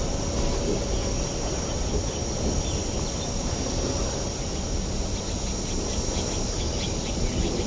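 MTR West Rail Line electric train rolling slowly along the track with a low, steady rumble, under a steady high-pitched chirring of insects.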